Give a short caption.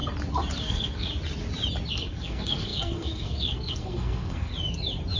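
Chickens calling: runs of quick, short, falling high peeps.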